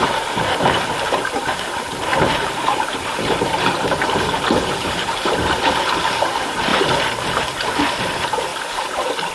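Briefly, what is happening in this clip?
Log flume boat floating along its water channel: water trickling and lapping around the hull.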